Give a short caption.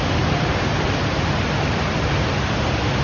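Water in a fountain running and splashing steadily: an even, unbroken rushing hiss.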